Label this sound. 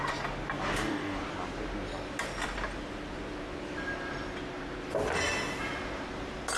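metal mold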